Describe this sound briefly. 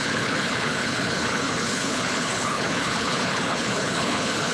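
SEPECAT Jaguar jets taxiing with their twin Rolls-Royce Turbomeca Adour turbofans running: a loud, steady jet roar with a faint high whine.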